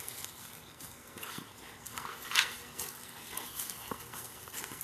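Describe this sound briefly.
Young Rottweiler pushing and biting a hard plastic Jolly Ball across grass.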